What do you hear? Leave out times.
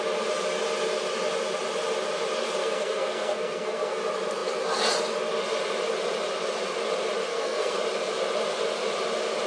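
High-output jet wok burner running with a steady, even rush of flame under a carbon steel wok being heated to burn off its factory oil. Three or four light clicks come as the wok is shifted and rotated on the burner.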